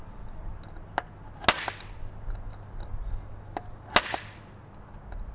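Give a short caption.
Automatic center punch firing on a chainsaw chain rivet held in a bench block.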